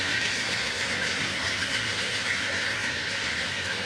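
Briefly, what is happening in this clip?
Canadian Pacific diesel-electric locomotives rolling slowly past, their engines running with a steady low drone and a steady high-pitched whine over it.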